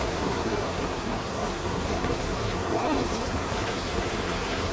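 Steady buzzing of many honeybees from an open colony during a hive inspection.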